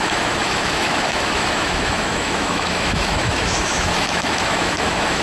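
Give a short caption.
Shallow river riffle rushing steadily around the kayaks.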